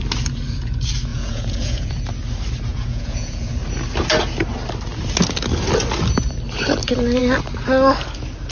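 Stacked rubber-backed doormats being lifted and flipped through by hand, making soft handling noise and a few light clicks over a steady low hum. Two short voiced sounds, a hum or laugh, come about six and a half and seven and a half seconds in.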